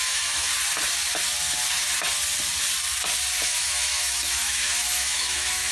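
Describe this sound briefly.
Minced pork sizzling in a hot wok of fried aromatics while a metal ladle stirs and scrapes it.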